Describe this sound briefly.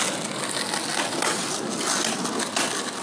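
Skateboard wheels rolling over a paved court with a steady rumble, broken by a string of sharp clacks of the deck and wheels hitting the ground during a trick attempt.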